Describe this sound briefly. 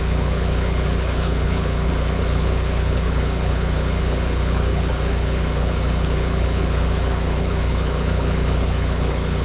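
A pressure-washer engine in the work van runs steadily at a constant speed.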